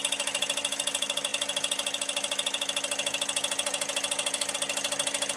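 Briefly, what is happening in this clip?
Cummins PT injector flow test bench running its automatic test: a fast, even mechanical clatter of the injector being cycled, over a steady motor hum.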